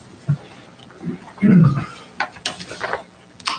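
Papers being handled at a desk: faint rustling and small clicks, with one sharper click near the end. A brief low murmur of a voice comes about one and a half seconds in.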